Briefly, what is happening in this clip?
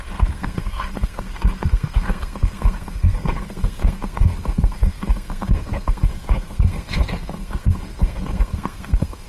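Footsteps of a person walking on thin snow over pavement, dull thuds at a steady walking pace.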